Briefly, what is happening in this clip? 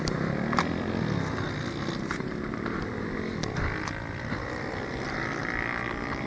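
Pit bike engines running out on the circuit, their pitch rising and falling as they rev through the laps, with a few light clicks close by.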